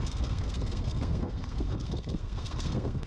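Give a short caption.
Wind buffeting the microphone while a mountain bike rolls fast over a rough dirt trail, with many short clatters and knocks from the bike over the bumps.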